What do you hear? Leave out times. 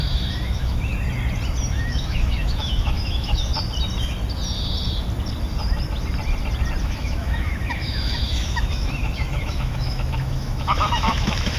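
Canada geese honking.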